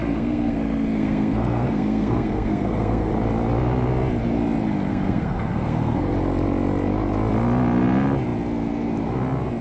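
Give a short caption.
Motorcycle engine riding a dirt trail.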